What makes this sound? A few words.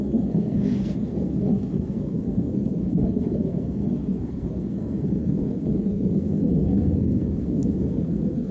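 thunder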